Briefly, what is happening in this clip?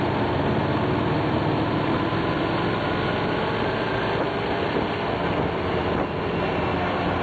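Hyosung GT250R motorcycle's 250 cc V-twin engine running.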